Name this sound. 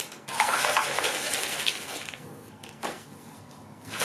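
jigsaw puzzle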